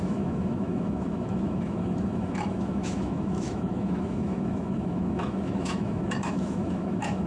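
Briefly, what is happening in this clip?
Propane forge burner running steadily, a low rushing noise, with scattered sharp clicks and crackles over it.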